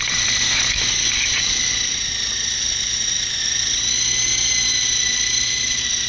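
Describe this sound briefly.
Radio-controlled model helicopter in flight, giving a steady high-pitched whine that wavers slightly in pitch.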